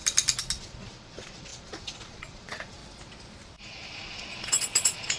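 Rapid light metallic clicking of tools and parts on a disassembled excavator hydraulic pump: a quick run of about ten clicks near the start and a shorter run about four and a half seconds in.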